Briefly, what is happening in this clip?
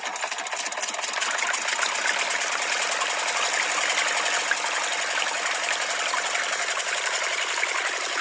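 Small motor of a toy belt-driven water pump running steadily, mixed with water pouring and splashing from its spout.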